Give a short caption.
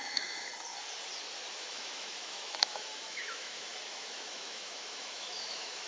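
Steady outdoor hiss of a wooded mountain roadside.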